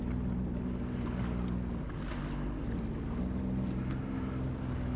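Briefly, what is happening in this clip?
Sea-Doo Fish Pro jet ski's three-cylinder Rotax engine running at low speed as the craft moves across open sea, with water splashing against the hull and wind on the microphone.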